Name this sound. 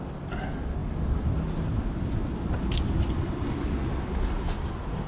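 wind noise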